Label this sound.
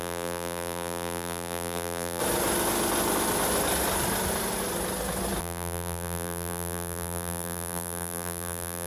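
truck engine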